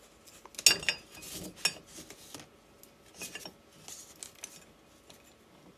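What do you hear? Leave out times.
Metal parts of a Fiat 126 starter motor being handled and fitted together by hand: scattered clinks and knocks of the cast housing and armature.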